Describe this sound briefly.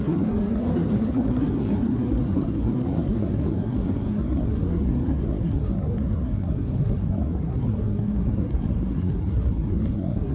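Airbus A330 jet engines and wheels rumbling steadily, heard from inside the passenger cabin, as the airliner rolls along the ground.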